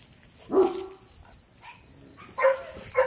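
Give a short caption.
A dog barking in short, sharp calls, some alone and some in quick runs of three or four, over a steady high-pitched tone.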